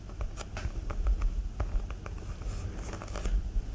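Fingers tapping and rubbing on the cover of a paperback book held close to the microphone, a run of soft, irregular clicks and taps.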